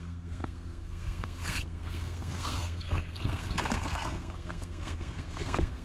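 A white bass dropped back into the river with a small splash about three and a half seconds in, among rustling and handling noises, with a sharp click near the end.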